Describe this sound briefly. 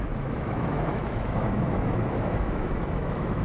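Boeing 747-400 four-engine jet airliner climbing out after takeoff.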